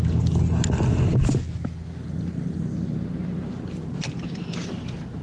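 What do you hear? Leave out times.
Steady low hum of a bass boat's electric trolling motor, louder for a moment early on.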